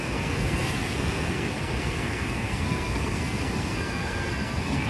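Heavy storm surf churning and breaking against a rocky shore, driven by cyclone winds, with wind rumbling on the microphone.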